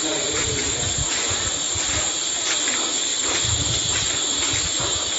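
Steady high-pitched drone of an insect chorus in the background, with irregular low rumbles on the microphone.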